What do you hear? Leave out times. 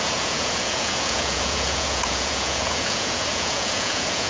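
Steady hiss of rain falling in a hurricane, with a few sharp clicks of drops or debris striking something.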